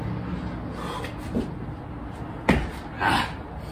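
A single sharp thump from a burpee on a concrete floor about two-thirds of the way in, followed by a hard breath out. A couple of fainter knocks come earlier.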